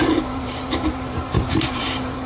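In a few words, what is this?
speaker driver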